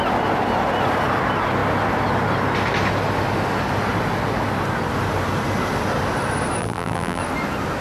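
Steady outdoor background rush with a low hum underneath, and a few faint bird calls. There is a brief click about two and a half seconds in.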